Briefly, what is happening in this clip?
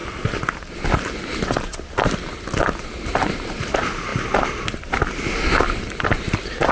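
Footsteps crunching on a stony dirt track at a steady walking pace.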